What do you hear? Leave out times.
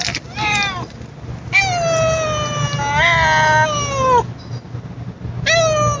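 Black cat meowing repeatedly.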